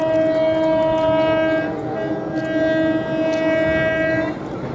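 Electric multiple unit local train sounding its horn in two long blasts of one steady pitch, with a short break between them, over the rumble and clicks of the approaching train on the track.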